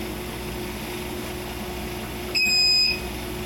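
A NeoDen 3 pick-and-place machine's controller gives a single beep of about half a second, acknowledging that the job file has been loaded, over the steady hum of the machine. A short click follows just before the end.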